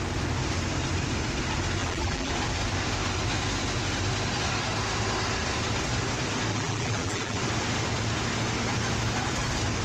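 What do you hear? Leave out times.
Bus engine running steadily with road and cabin noise, heard from inside the bus: a constant low drone with no breaks or sudden sounds.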